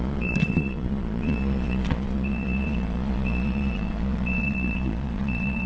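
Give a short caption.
Kubota SVL75-2 compact track loader's diesel engine running steadily under work.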